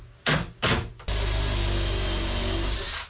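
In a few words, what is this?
drill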